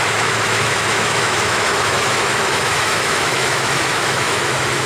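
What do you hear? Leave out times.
Road vehicles, a bus, pickups and cars, driving through floodwater on a street: engines running with water rushing and splashing around the wheels.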